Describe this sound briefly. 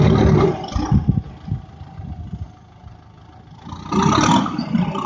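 Compact tractor running as it pulls a rotary tiller through dry soil.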